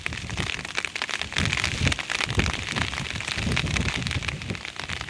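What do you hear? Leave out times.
Wind buffeting the microphone in uneven low gusts, over a steady crackling hiss.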